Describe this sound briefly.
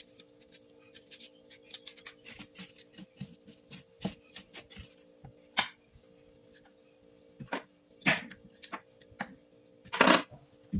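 Seeds and pith being scraped out of halved bitter gourd with a spoon and fingers: scattered scrapes, clicks and light knocks on a plastic cutting board, over a faint steady hum.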